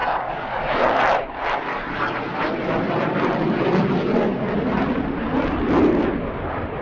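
Eurofighter Typhoon fighter jet's twin EJ200 turbofans at high power: a loud, steady rumble with a few sharp crackles.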